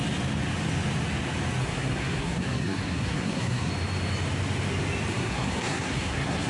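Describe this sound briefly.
Kymco KRV 180 scooter engine idling steadily after its fuel injector and throttle body cleaning, with a few light clicks.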